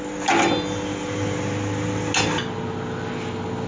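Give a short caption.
Metal tongs and spatula clinking against a gas stove burner while a pulka is puffed over the flame: three sharp clinks.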